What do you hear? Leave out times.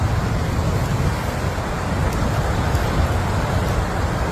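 Wind buffeting a phone's microphone outdoors: a steady, uneven low rumble with a rushing hiss above it.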